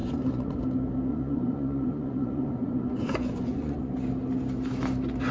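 Steady low hum of room tone, with a few short rustles and taps of a picture book's pages being handled and turned, a little past the middle and again near the end.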